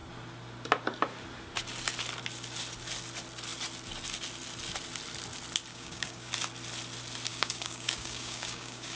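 Clear plastic parts bag crinkling and crackling as it is handled in the hands, with scattered sharp clicks. A couple of louder clicks come a little over half a second in. A steady low hum runs underneath.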